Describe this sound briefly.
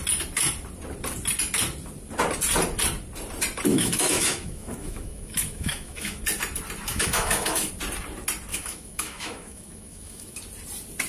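Small hydraulic trolley jack being pumped by hand to lift the rear of a pickup: a long series of short clicks and knocks, with several louder clunks spread through it.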